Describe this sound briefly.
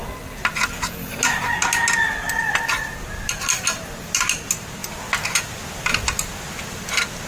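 Light, irregular metal clicks and clinks from a steel chain sprocket and its bolts and nuts being handled and shifted on a hub.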